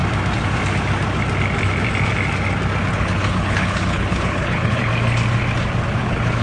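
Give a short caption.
Tractor engine running steadily as the tractor moves with a cement mixer on its rear linkage.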